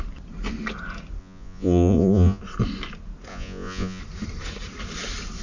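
A man chewing a burrito with soft mouth noises, and about two seconds in a short, low throaty vocal sound, like a grunt of pleasure or a burp.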